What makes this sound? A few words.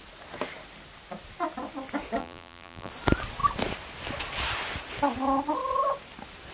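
chicken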